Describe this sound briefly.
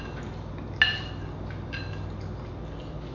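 Wooden spoon scraping and knocking against a clear glass bowl.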